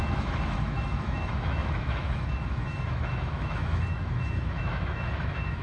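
A Union Pacific rear distributed-power diesel locomotive running at the tail of a freight train, a steady low rumble of engine and wheels on rail as it pulls away. A grade-crossing bell rings steadily and faintly behind it.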